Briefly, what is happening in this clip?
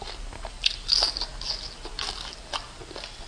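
Chewing and biting of fried crucian carp and noodles.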